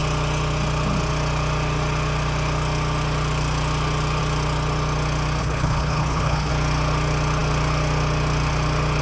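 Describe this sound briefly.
Champion 7000-watt open-frame (non-inverter) portable generator running steadily under about 2000 watts of load: a space heater on high plus two 250-watt bulbs.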